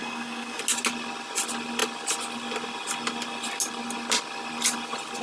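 A pen scratching short marks on masking tape over a plastic bumper cover while a tape measure is held against it: a scattering of brief scratchy strokes, taps and clicks, uneven in timing.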